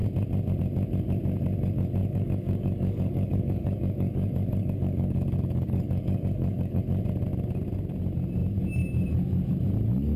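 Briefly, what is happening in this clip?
Rally car engines running close by.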